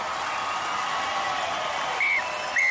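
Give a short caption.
Stadium crowd cheering and applauding.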